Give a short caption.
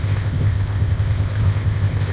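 Water rushing along the hull of an X-332 sailboat under way, with a heavy, fluttering wind rumble on the microphone.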